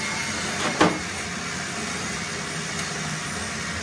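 Steady machine hum of a lathe workshop, with one sharp metallic knock about a second in as the lathe's tool post is worked with a wrench.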